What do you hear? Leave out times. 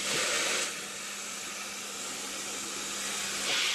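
Numatic Hetty canister vacuum cleaner running with a steady hum, its metal wand nozzle drawn over wooden shelves sucking up sawdust and grit. Several short hissing rushes come as the nozzle meets the surface and takes in debris.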